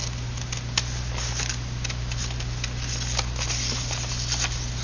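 Scissors cutting through newspaper: a run of short, irregular snips as the paper is cut along a drawn outline.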